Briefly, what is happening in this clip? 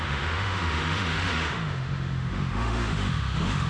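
Off-road dirt bike engines revving up and down as riders work along a wooded enduro trail.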